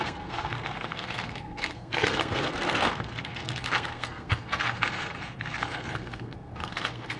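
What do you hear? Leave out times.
Pizza dough being rolled out with a glass bottle over parchment paper on a stone counter: irregular crinkling and rustling of the paper, with clicks and knocks of the glass bottle.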